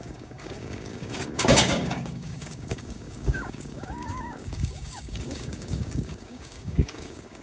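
Anatolian Shepherd puppies, about twelve days old, in straw: one gives short high whimpering squeaks, bending up and down, a little past the middle. Soft knocks and shuffling come and go throughout. The loudest moment is a brief rushing burst of noise about two seconds in.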